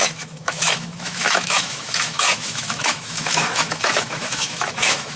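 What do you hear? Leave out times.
Hand shovels scraping over dirt and rubble and dumping broken bricks and debris into a metal wheelbarrow: a steady run of irregular scrapes, clinks and clatters.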